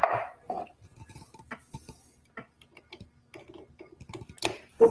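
Scattered light clicks and taps from handling things at the workbench, with a louder knock near the end.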